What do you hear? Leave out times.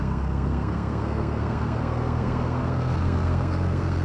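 Go-kart engine running under throttle through a lap of an indoor track, heard close up from the kart itself. Its pitch rises and falls gently as the kart goes through the corners.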